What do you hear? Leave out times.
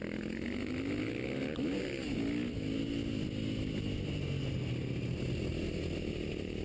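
Onboard sound of a KTM motorcycle engine ridden hard on track: the revs climb and fall again and again through the gears and corners, over steady wind rush on the microphone.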